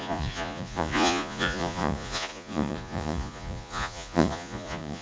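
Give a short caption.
Irregular knocking and clattering of shovels, a wheelbarrow and other tools being handled and unloaded from a trailer.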